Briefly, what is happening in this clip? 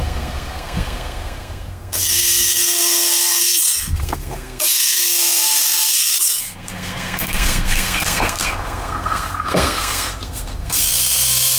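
Handheld trim router run in several short bursts, cutting into wood.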